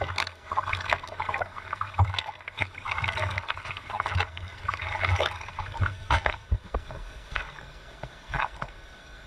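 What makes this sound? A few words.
water splashing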